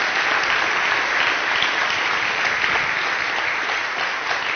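A congregation applauding: steady clapping from many hands that eases slightly toward the end.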